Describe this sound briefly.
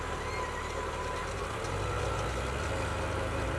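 Portable band sawmill's engine running steadily.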